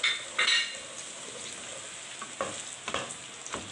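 Sliced beef and fish meatballs with chopped garlic sizzling in hot oil in a wok, turned with a wooden spatula. The spatula strokes come as sharp scrapes over the steady hiss, loudest twice in the first second and a few more after.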